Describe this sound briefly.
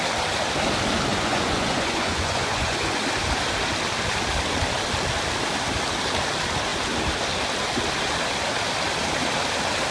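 Shallow mountain stream rushing and splashing over rock ledges in small cascades: a steady, even rush of water.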